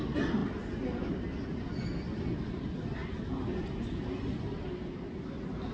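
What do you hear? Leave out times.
Steady low rumble of airport ambience, with faint voices now and then.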